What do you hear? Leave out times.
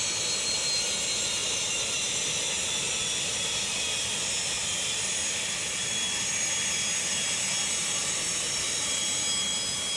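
HondaJet's twin GE Honda HF120 turbofans whining at taxi power.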